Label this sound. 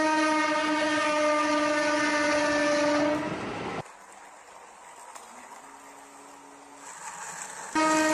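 train horn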